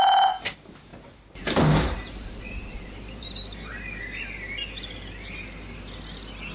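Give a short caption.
Telephone ringing.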